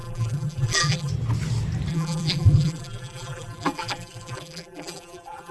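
Raw chicken being mixed by hand with curd and spices in an aluminium pot: wet squelching and slapping, with a sharp clink about a second in and another near four seconds. A steady low hum runs underneath.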